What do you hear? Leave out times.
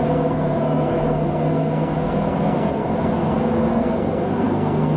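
Nova Bus LFSA articulated city bus running in traffic: a steady drivetrain hum with held tones that shift in pitch a few times as the bus changes speed.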